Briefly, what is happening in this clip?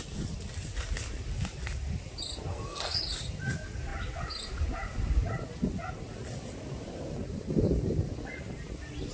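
Wind blowing on the microphone with a low rumble, and palm fronds rustling, with scattered clicks. Short high bird chirps come now and then.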